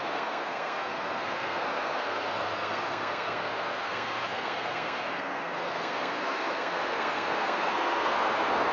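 Steady wash of city road traffic and distant train noise on the elevated line, growing a little louder near the end.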